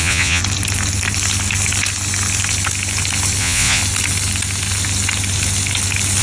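Egg and bok choy frying on a hot grill plate, a steady sizzle with many small scattered pops and crackles.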